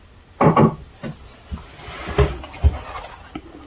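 Paper towel rustling and rubbing as a freshly inked fountain pen is blotted on it. There is a short louder rustle about half a second in, then a few light knocks on the tabletop.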